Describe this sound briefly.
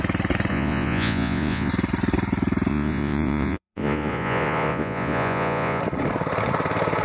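Walk-behind tractor's small petrol engine running steadily under load as it pulls metal weeding attachments through the soil.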